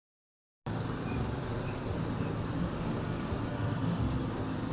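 Silence for about the first second, then a loud, steady, low rumble of a motor vehicle's engine cuts in suddenly.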